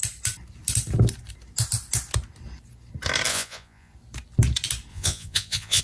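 Rapid, irregular plastic clicks from a MoYu RS3 M 2020 speedcube as its centers are adjusted to a tighter tension setting and the center caps are pressed into place. A short scraping rustle comes a little past halfway.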